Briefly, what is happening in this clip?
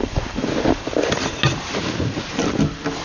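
Scattered light knocks and scuffs of axes and split hickory logs being handled.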